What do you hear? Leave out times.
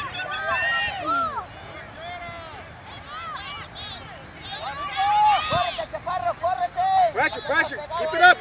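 Scattered, overlapping shouts and calls from players and sideline spectators at a youth soccer game, none clear enough to make out as words.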